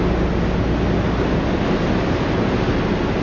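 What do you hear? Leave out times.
Steady rush of harbour water churned up in a moving ferry's wake, with wind buffeting the microphone and a low, steady hum of the ferry's engine underneath.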